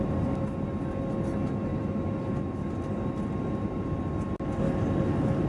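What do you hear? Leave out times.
Airbus A321neo cabin noise heard from a window seat in the climb: a steady rush of engine and airflow with a constant droning hum from the Pratt & Whitney geared turbofan engines.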